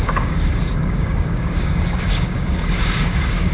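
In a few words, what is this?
boat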